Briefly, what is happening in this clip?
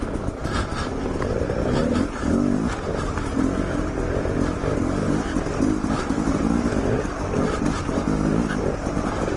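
Beta 300 RR two-stroke dirt bike engine running at low revs over rocky ground, the revs rising and falling with constant short throttle changes.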